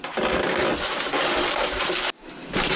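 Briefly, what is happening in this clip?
Handling noise of a foam RC model plane being reassembled on a workbench: light rustling and irregular small clicks as the wing, aileron wiring and small parts are moved about.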